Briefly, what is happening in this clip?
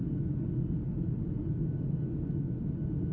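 Steady cabin noise inside a Boeing 737-800 in flight: the low, even roar of its CFM56-7B engines and the airflow past the fuselage, with a faint steady high whine above it.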